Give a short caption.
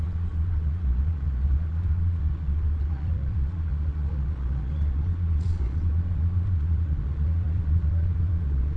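Steady low rumble of a moving passenger train heard from inside the coach as it pulls away from a station and gathers speed.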